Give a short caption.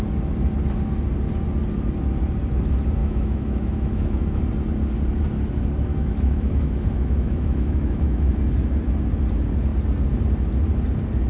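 Airbus A350-900 takeoff heard inside the cabin: the Rolls-Royce Trent XWB engines at takeoff thrust over a steady, heavy rumble from the runway roll.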